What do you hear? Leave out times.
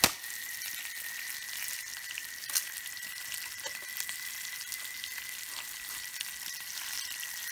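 Small fish frying in hot oil in a metal frying pan over a wood fire.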